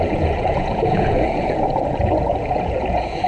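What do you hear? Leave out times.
Scuba divers breathing underwater through regulators: a steady low water noise, with a few louder rushes of exhaled bubbles.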